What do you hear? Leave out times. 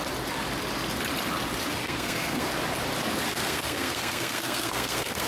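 Pool water sloshing and splashing as several elephant seals swim and dive together, over a steady rush of water, with a few sharper splashes.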